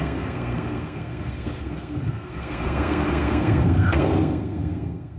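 Tipper lorry engine running at a low, steady pitch while it tips out a load of quarry dust from its raised body, with one loud bang about four seconds in.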